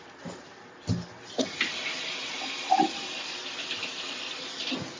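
Kitchen sink faucet running as a steady hiss for about three seconds, then shut off, with a few light knocks around it.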